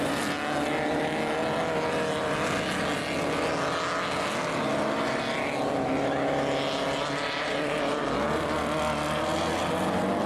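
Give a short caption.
Several Super 1600 class off-road racing buggies running hard on a dirt track, their engines overlapping, with pitch rising and falling as they rev and pass.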